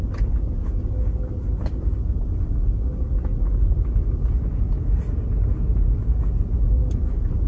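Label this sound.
car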